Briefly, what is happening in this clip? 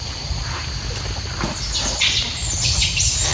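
Steady high drone of insects.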